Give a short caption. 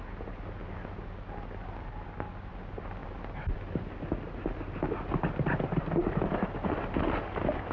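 Scuffling and blows of a fistfight on an old 1930s film soundtrack: scattered short thuds over a steady low hum and hiss.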